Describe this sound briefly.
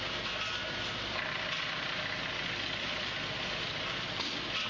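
Steady, unbroken din of sawmill machinery running.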